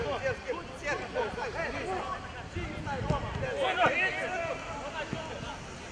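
Players' voices calling and shouting on a small outdoor football pitch over a low rumbling background, with a couple of dull thuds about three and four seconds in.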